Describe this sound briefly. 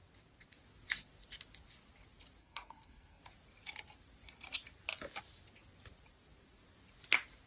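Slime being mixed and handled.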